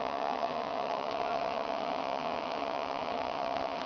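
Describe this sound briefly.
A running engine gives a steady mechanical drone with an even hum, unchanged throughout, under faint, unclear voices.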